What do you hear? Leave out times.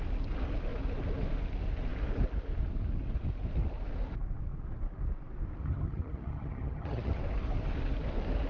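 Wind buffeting the microphone of a mountain biker's action camera during a fast descent on bare sandstone, with the rushing rumble of the tyres rolling over the rock.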